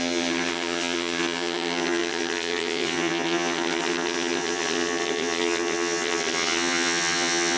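Yamaha R1's inline-four engine pulling hard under acceleration over wind rush on the microphone. Its note climbs steadily, drops at an upshift about three seconds in and climbs again. Near the end it dips sharply twice and settles to a lower steady note as the throttle eases.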